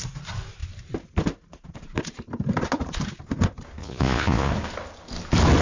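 Hardboard sheeting being pried and torn up off wooden floorboards: a run of knocks and cracks, then two longer, louder tearing, scraping noises near the end.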